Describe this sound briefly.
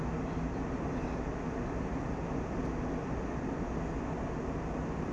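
Steady cabin noise of an airliner in cruise flight: an even, loud rushing of engines and airflow with a low hum underneath, unchanging throughout.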